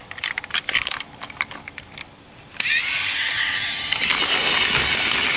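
Sharp plastic clicks of a battery-powered toy train being handled and its on/off switch on the underside worked. About three seconds in, its small electric motor switches on and runs with a steady whirr.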